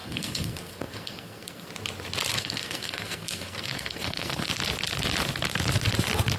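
A clear plastic packaging bag crinkling and rustling close to the microphone as it is handled. It is faint at first and turns busy and louder from about two seconds in.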